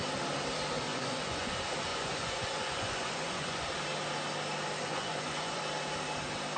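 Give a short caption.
Steady drone of a running electric motor with a constant low hum.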